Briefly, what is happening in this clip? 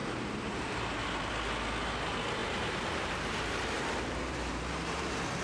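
A line of large farm tractors, New Holland, Case IH and John Deere, driving past one after another, their diesel engines droning deeply and steadily. The engine note shifts as each tractor draws near and passes.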